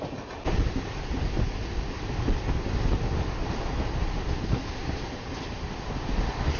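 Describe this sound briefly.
Passenger train running at speed, its wheels clattering over the rail joints with scattered sharp clacks.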